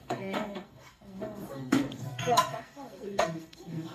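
Tableware being handled at a laid dining table: ceramic plates, casserole dishes and lids, and metal serving spoons clinking and knocking, several sharp clinks spread through the moment.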